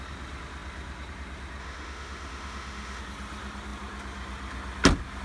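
2018 Ford F-150 XLT's engine idling steadily, with the truck's driver's door slammed shut once about five seconds in.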